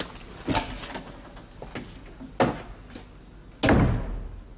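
Two knocks, then a door shutting with a heavy thud about four seconds in, which echoes briefly as it fades.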